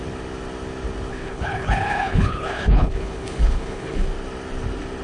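A drawn-out bird call with a wavering pitch, lasting about a second, starts about one and a half seconds in. A single sharp knock follows just after and is the loudest sound, with a few soft low thumps and a steady hum underneath.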